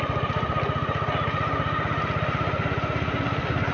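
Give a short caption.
A small engine running at a steady speed with even, rapid firing pulses, and a faint whine that rises slowly in pitch.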